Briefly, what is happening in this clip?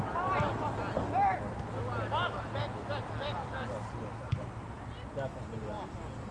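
Players' voices shouting and calling out across the field during a soccer game, in short scattered calls.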